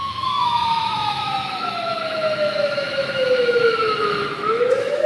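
Fire-engine siren wailing: one slow fall in pitch over about four seconds, then rising again near the end.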